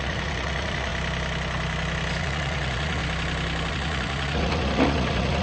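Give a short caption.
John Deere 750 compact tractor's three-cylinder diesel engine idling steadily.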